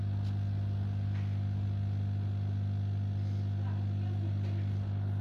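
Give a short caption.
Hot-air rework station running as it heats up: a steady low electrical hum with a faint airy hiss, and a few light ticks of handling.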